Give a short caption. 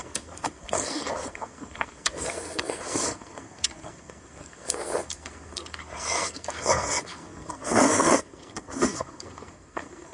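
Close-up eating sounds of instant noodles and momo dumplings: noodles being slurped, wet chewing and lip smacks, with small chopstick clicks.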